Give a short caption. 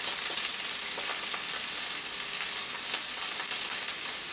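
Prawns sizzling in butter, olive oil and garlic in a stainless steel sauté pan over high heat: a steady frying hiss with scattered small pops and crackles.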